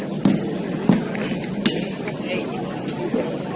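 Three sharp knocks, the loudest just under half a second in, then two more about half a second apart, over faint distant voices.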